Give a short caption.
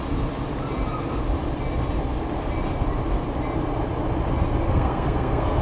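Metra bilevel commuter coaches rolling past close by.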